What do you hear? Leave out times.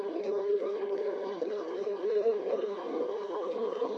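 Simulated diesel locomotive engine sound from an old MRC sound unit, sent over FM to a pocket radio riding in a boxcar of a battery-powered G scale train, running steadily with no deep bass, mixed with the whir of the locomotives' motors and wheels on the track.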